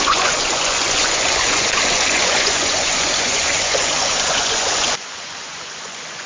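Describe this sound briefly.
Creek water running and splashing as a hooked rainbow trout thrashes at the surface, with short splash sounds over the steady rush.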